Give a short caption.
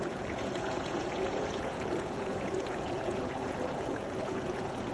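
Pan of chicken curry simmering on the stove: a steady, watery bubbling.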